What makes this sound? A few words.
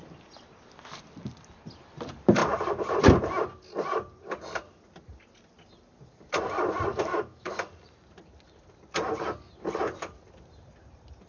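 car starter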